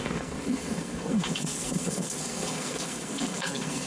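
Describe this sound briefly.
Steady sizzle of hot oil in an electric deep fryer heated to frying temperature, with a few small crackles and clicks.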